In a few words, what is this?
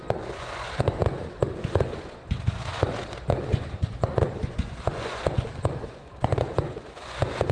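fireworks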